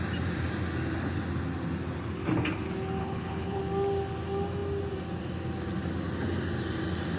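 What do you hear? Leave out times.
Kobelco SK200 hydraulic excavator working: a steady diesel engine drone.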